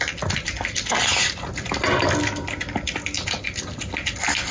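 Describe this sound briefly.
Boston Terrier puppy eating eagerly from a food bowl.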